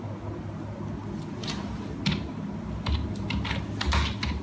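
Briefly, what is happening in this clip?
Typing on a computer keyboard.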